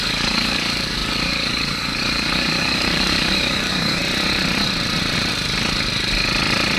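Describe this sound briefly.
Trail motorcycle's single-cylinder four-stroke engine, a Honda XR250 Tornado engine bored out to about 300cc, running steadily at low speed as the bike rides along a dirt track, heard from on board.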